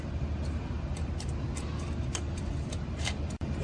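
Scattered small metallic clicks and scrapes from a hand-turned thread chaser being worked into a bolt hole in a flathead engine's head to clear out leftover bolt thread, over a steady low hum.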